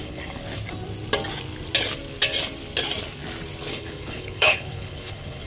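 Metal spatula stirring and scraping food frying in a metal wok over sizzling oil, with several sharp clanks of the spatula against the pan, the loudest about four and a half seconds in.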